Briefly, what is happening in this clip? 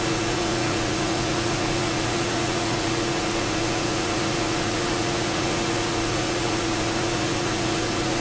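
Steady, unchanging hiss with a constant electrical hum and a held tone, carrying no sound from the game: the noise of a recording with no audio track.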